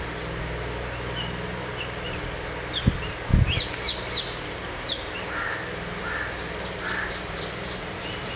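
Birds in a large tree chirping and calling: quick high chirps through the middle, then a series of short harsh calls, like crows cawing, in the second half. All of it sits over a steady low hum, with two low thumps about three seconds in.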